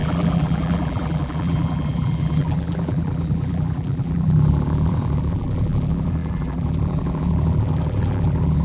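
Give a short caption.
A few light knocks.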